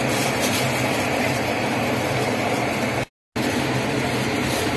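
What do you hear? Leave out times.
Water boiling in a speckled enamel pot: a steady seething noise over a low mechanical hum.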